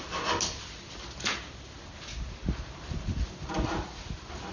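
Hatchet chopping into a squared wooden timber: a run of irregular short chops and knocks, some with a sharp slicing edge.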